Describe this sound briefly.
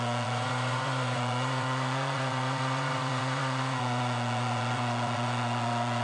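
Stihl MS880 two-stroke chainsaw running steadily at high revs under load, ripping lengthwise through an oak log in a chainsaw mill.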